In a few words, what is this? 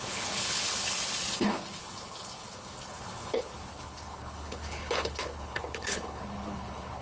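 hiss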